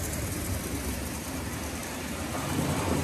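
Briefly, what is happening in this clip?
Tri-ang Hornby 00-gauge tender-drive steam locomotive and its train of vans running on the track: a steady motor hum with the wheels rolling over the rails. The wagons' weight is pushing the locomotive along with the power backed right off.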